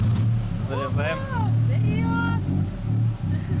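Tuk-tuk engine running with a steady low drone as the auto-rickshaw drives along the street. A brief higher tone sounds over it about two seconds in.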